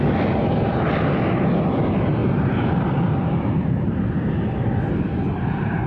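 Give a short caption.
Pilatus PC-24 business jet's twin turbofan engines.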